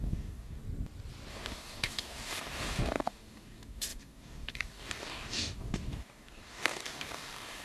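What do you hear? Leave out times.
Scattered rustling and light knocks of an angler handling his rod and tackle in a gusty outdoor breeze.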